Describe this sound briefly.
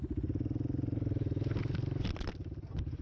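A Yamaha ATV's single-cylinder four-stroke engine running as it rides a rough trail, its pitch rising and falling with the throttle. Several bursts of clattering and scraping knock through it.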